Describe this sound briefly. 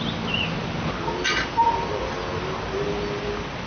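Birds chirping in short calls, with a few sharp clicks and knocks.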